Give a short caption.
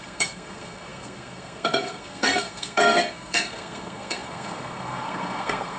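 Kitchen knife and cucumber slices tapping and scraping against a ceramic dinner plate as the slices are laid out and fanned.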